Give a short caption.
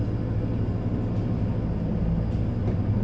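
Mercedes-Benz Citaro C2 Ü Hybrid city bus engine running with a steady low hum.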